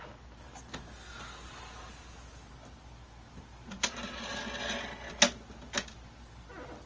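The Dual 1229's hinged plastic dust cover being lifted open: a click, about a second and a half of rubbing and handling noise, then two sharper clicks.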